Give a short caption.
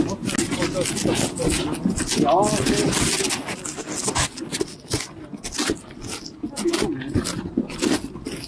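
Footsteps of several walkers crunching on a packed-snow and icy path, a quick irregular run of short crunches, with low indistinct talk under them.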